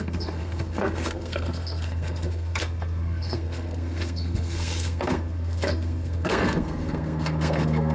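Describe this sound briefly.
Plastic clips and trim on a Toyota Tundra's front bumper side piece being pried loose with a plastic trim tool: scattered clicks and creaks.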